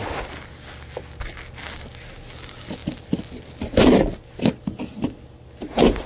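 Packing tape being torn and peeled off a cardboard shipping box, with rustling and knocks of the cardboard being handled. It is quiet at first, then a few short, loud rips and knocks come from about three and a half seconds in.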